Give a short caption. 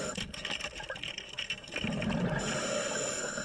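Scuba diver breathing through a regulator underwater: a short hissing inhale.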